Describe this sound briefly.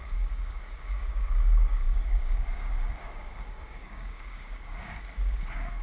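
Wind buffeting the microphone of a skier's camera on a downhill run, with the hiss and scrape of skis on packed snow.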